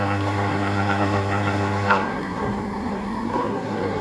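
Drill press spinning a 3/4 reamer in the bore of a brass pressure-washer valve block, cutting away what is left of a broken steel banjo fitting, with a steady motor hum under a rough cutting noise. About two seconds in there is a brief knock and the cutting noise drops away as the reamer comes out of the bore, while the motor keeps running.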